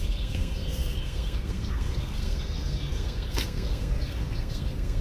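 Small birds chirping, many short falling calls in quick succession, over a steady low rumble of outdoor background noise. One sharp click about three and a half seconds in.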